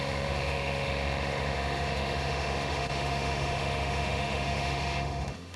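Onboard air compressor mounted in a Jeep's engine bay running steadily: a constant motor hum with a high whine on top. It stops abruptly near the end.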